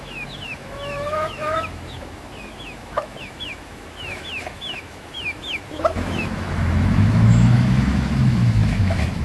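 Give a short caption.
Month-old Silkie chicks peeping over and over in short, high chirps.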